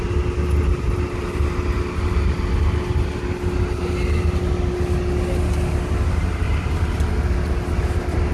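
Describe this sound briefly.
A fluctuating low rumble with faint, indistinct murmuring voices.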